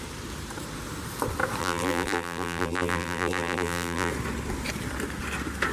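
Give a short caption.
Irregular sharp knocks and clicks of goat hooves on wooden planks as a goat clambers onto and moves about on a wooden bench and table, over a steady background hum.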